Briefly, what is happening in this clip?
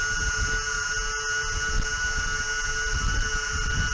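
Twin electric motors and propellers of an RC model plane running steadily at part throttle, a constant whine of several pitches, with low wind rumble on the microphone. The battery under load is at about 3.3 volts a cell, close to the speed controller's low-voltage cutoff, which the owner suspects is cutting the motors early.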